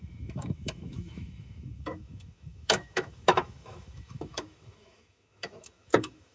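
A wrench working on the water pump pulley bolts: a handful of sharp metallic clicks and knocks as it is fitted and the bolts are loosened, the loudest about three seconds in. Low handling noise runs under the first half.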